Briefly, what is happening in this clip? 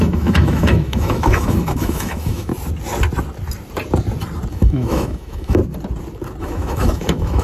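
Rubbing and scraping against the headliner as a hand threads the sharkfin antenna's 22 mm hex nut onto its mount.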